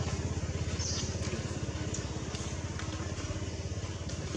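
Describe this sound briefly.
A small engine running with a fast, even throb that slowly fades, with a couple of short high chirps on top.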